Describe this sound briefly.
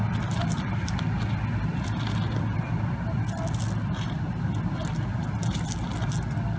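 Steady low background hum with faint, scattered high clicks.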